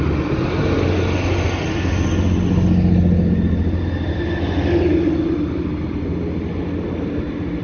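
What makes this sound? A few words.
train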